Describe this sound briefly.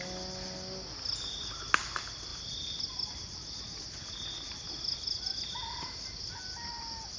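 Insects trilling steadily in a fast pulsing rhythm.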